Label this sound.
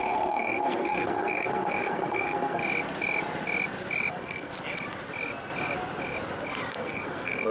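cricket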